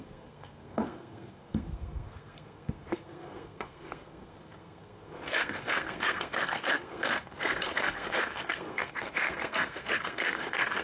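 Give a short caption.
A few scattered light clicks and knocks.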